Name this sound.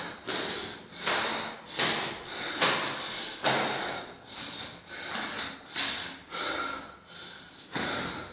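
breathing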